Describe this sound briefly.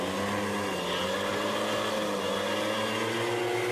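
Paramotor engine and propeller running close by, the engine note dipping and rising several times as the throttle is worked.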